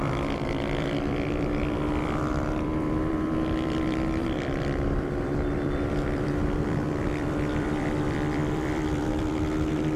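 Motorcycle engine held at high revs at full speed, a steady high drone with wind on the microphone. A brief slight dip in pitch comes about halfway through.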